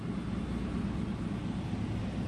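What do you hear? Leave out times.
Refuse collection truck's diesel engine running with its hydraulics switched on, a steady low hum.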